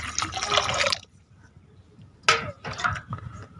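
Water poured from a steel vessel into a steel bowl of diced potatoes and papaya, a steady splashing that stops abruptly about a second in. About two and a half seconds in comes a sharp knock, the loudest sound, followed by a brief clatter.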